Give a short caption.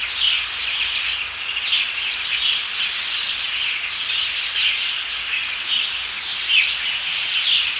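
A chorus of many birds chirping and calling at once, dense and continuous, with no single voice standing out.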